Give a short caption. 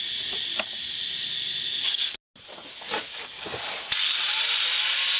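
Angle grinder with a diamond-tipped blade dry-cutting a tile: a steady high-pitched whine and grinding.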